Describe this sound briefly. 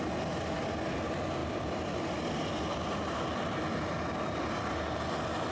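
Jet aircraft running steadily: a loud, even rush of engine noise with a few faint steady whining tones on top.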